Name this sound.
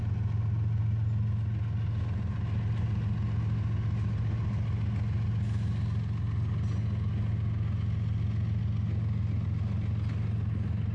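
freight train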